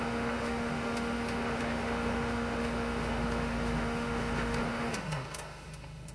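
Pool pump motor running with a steady hum and regular light ticking, then shutting off about five seconds in, its hum sliding down in pitch as it winds down, followed by a few light clicks. The pump is switched off by the pool's automation panel, not by hand.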